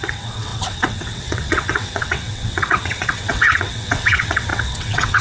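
Duckling drinking from a plastic cup of water, its bill dabbling and clicking in the water as a run of small irregular clicks and splashes.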